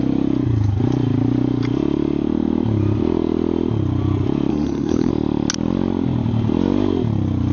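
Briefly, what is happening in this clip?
Single-cylinder engine of an MRF 140 RC pit bike running on a dirt trail, its pitch rising and falling as the throttle opens and closes.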